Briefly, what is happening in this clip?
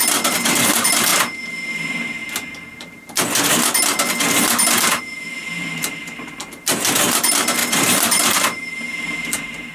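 NCR Class 6000 cash register: a few separate key clicks.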